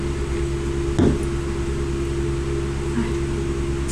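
Electric fan running with a steady hum, and a single sharp knock about a second in.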